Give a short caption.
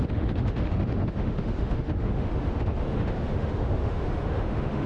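Airbus AS350 B3e Esquilo helicopter in flight: a steady, dense rotor and turbine noise, with wind on the microphone.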